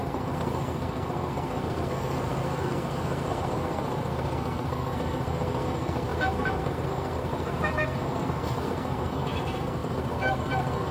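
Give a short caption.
Air-cooled Volkswagen Beetle flat-four engine idling steadily.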